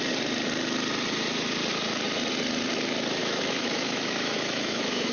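Bolens garden tractor engine running steadily as the tractor is ridden.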